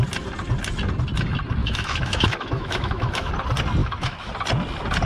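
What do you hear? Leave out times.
Small antique Bull Dog stationary gas engine running.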